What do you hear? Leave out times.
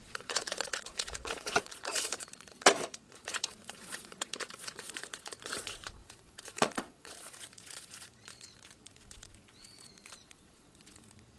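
Hands rummaging in a drawstring bag of coffee gear: rustling fabric and plastic bags, with sharp clinks and knocks as metal items are taken out and set down.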